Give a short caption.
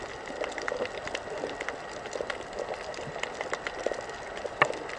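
Underwater ambience heard through a camera's waterproof housing.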